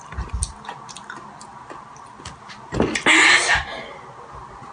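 Mouth noises from a boy eating spicy hot Cheetos: soft chewing clicks and a few low knocks near the start, then one loud breathy exhale about two and a half seconds in.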